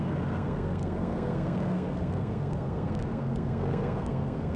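Several motorcycles riding in a group through a road tunnel: engines running steadily at cruising speed over a loud, even rush of wind and road noise.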